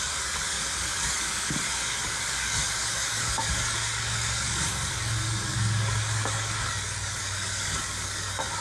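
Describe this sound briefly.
Shredded cabbage sizzling as it fries in a stainless steel pot, with scattered clicks and scrapes of a wooden spatula against the pot as it is stirred.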